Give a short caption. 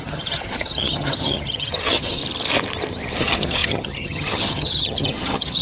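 Footsteps through steppe grass, with birds singing continuously in the background.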